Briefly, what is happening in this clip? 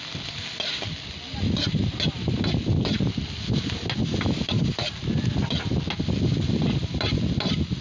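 Garlic, onion and ginger sautéing in a metal wok, with a spatula clicking and scraping against the pan as it stirs.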